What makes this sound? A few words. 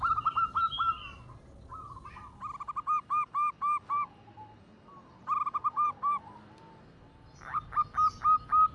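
zebra dove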